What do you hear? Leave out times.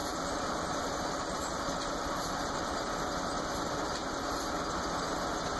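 Frick circular sawmill running, with steady mechanical noise and a squeal.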